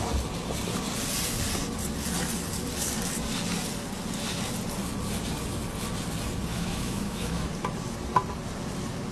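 Latex-gloved fingers rubbing and massaging a damp scalp and hair, a continuous close-up rubbing with many small crackles. There is a single sharp tick about eight seconds in.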